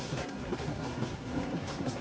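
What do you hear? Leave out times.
Freight train of boxcars and open gondola wagons rolling past close by: a steady rumble of wheels with repeated clicks over the rail joints. Thin, faint wheel squeals ride over it, drifting slowly upward in pitch.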